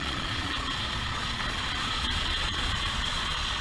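Motorcycle engine running at speed, under a steady rush of wind and road noise.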